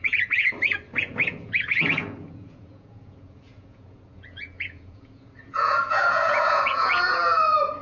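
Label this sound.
rooster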